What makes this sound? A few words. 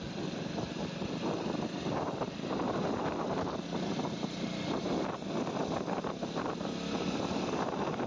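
motorcycle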